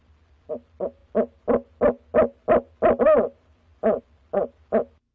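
Male barred owl hooting: a run of short hoots that quickens and grows louder from about half a second in, then one longer wavering note, then three more spaced hoots.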